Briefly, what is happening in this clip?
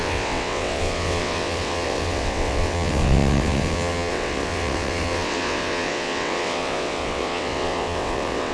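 Rushing mountain stream water, a steady wash.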